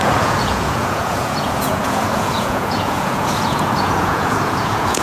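Outdoor ambience: a steady low background hum with scattered faint bird chirps, and one sharp click near the end.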